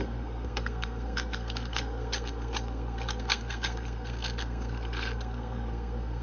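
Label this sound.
Rubik's cube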